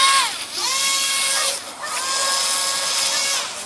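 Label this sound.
RC airboat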